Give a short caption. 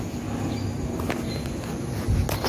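Outdoor platform ambience with small birds chirping on and off in short high chirps. A few sharp clicks or knocks stand out.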